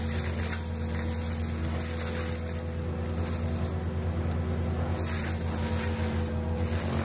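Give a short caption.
Tracked skid steer with a forestry mulcher head, its diesel engine running steadily with a deep, even hum as the machine moves up to the brush.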